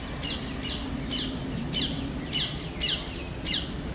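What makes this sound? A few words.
bird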